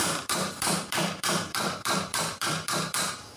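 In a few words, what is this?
hammer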